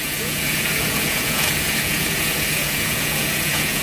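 Steak fat frying in olive oil in a pan, a steady sizzle.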